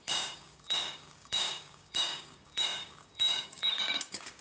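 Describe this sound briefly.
Hand hammer forging a red-hot steel blade on an anvil.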